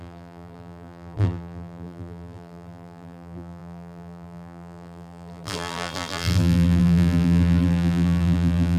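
A pickup truck door shuts about a second in. A few seconds later the Chevrolet pickup's engine cranks, catches and runs loudly for about three seconds, then cuts off suddenly.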